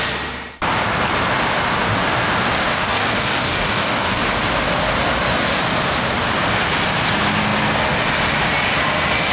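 Steady roar of road traffic: an even, hiss-like noise with no clear engine note, growing a little louder near the end. The sound drops out and restarts abruptly about half a second in.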